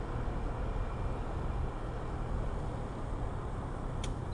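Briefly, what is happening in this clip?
Bus engine running steadily under load with road noise, with a few short horn toots.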